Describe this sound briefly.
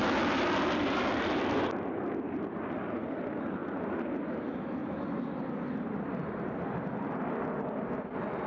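A formation of KAI T-50B Golden Eagle jet trainers, each with a single F404 turbofan, flying low and loud just after takeoff. The roar sweeps in pitch as they pass overhead.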